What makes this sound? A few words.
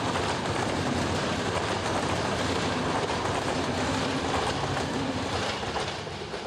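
passenger train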